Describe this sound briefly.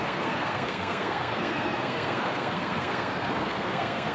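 River water rushing over rocks in shallow rapids, a steady hiss of moving water.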